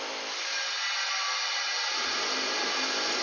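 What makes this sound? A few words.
power tool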